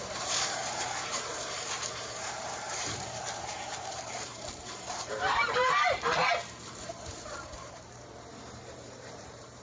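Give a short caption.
Geese honking several times over a quiet background.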